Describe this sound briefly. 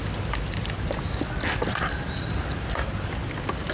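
Hands handling a raw chicken and wooden sticks: scattered clicks, knocks and soft wet handling noises. A low hum and repeated short high chirps run underneath.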